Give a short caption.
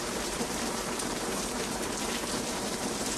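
Heavy rain falling steadily: a dense, even hiss of many small drop ticks.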